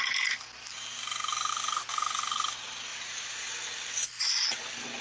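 Mini 1x30 belt sander running with a low steady hum, a kitchen knife blade pressed to the moving belt in three short grinding passes, the middle one longer and steadier, as the blade is sharpened.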